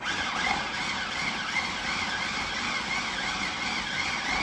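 Electric food processor running, its blade chopping chunks of smoked bluefish. It starts with a steady motor whir just after the start, with a quick regular wobble in the sound.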